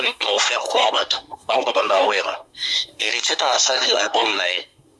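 Speech only: a voice talking in four quick phrases with short pauses between them.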